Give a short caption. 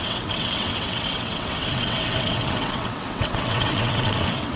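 Benchtop milling machine running.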